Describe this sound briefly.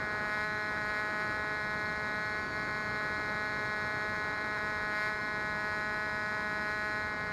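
Bixler RC plane's electric pusher motor and propeller whining steadily at cruise, picked up by the onboard camera over rushing air.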